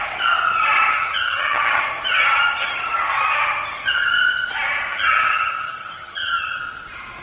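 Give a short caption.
A pack of beagles baying on a rabbit's scent, several voices overlapping almost without pause.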